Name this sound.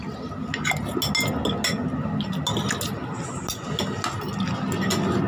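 cutlery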